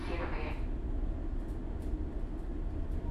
Tallinn, Kopli, tram
tram #1 from kobli to center
Tallinn, Estonia